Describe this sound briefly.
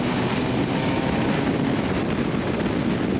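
Steady wind rush over the microphone with the Honda CB1300SB's inline-four engine running underneath, the motorcycle riding along at an even speed.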